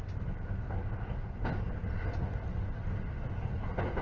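Running noise inside a JR 681 series limited express electric train at speed: a steady low rumble from the wheels on the rails. Two sharp clicks stand out, about two seconds apart.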